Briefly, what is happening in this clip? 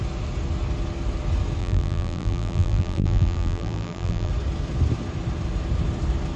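Wind buffeting the microphone in uneven low rumbling gusts, over a faint steady engine hum.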